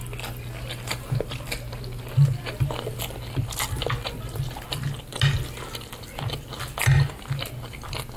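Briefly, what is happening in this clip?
A person chewing birria ramen: soft, irregular chewing and mouth sounds with a few louder clicks, over a steady low hum.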